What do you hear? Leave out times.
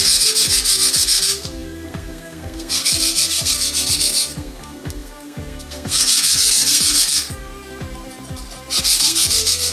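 A small plexiglas (acrylic) plate rubbed by hand on 400-grit sandpaper, smoothing its edges.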